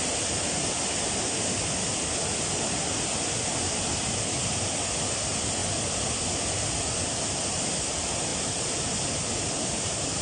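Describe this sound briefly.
Water pouring steadily over a stepped river weir, a continuous even rush of cascading water.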